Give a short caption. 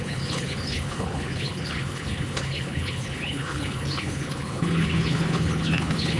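Outdoor ambience.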